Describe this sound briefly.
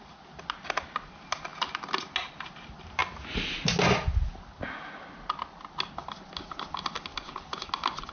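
Screwdriver tightening the terminal screws of a 20-amp outlet in a plastic box: a string of small, irregular clicks and ticks.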